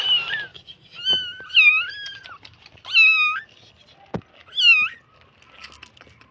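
Newborn kittens mewing: about five high, wavering mews in quick succession, then a quieter stretch near the end.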